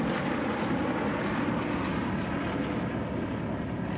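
A formation of Yak-52 aerobatic trainers flying overhead together, their nine-cylinder radial engines and propellers making a steady, loud drone.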